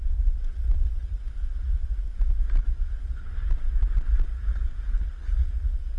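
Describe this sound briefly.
Steady wind rumble on the microphone of a moving camera.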